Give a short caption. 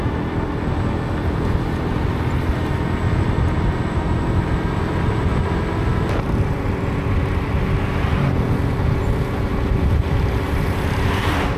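Steady vehicle engine and road noise with a constant low hum.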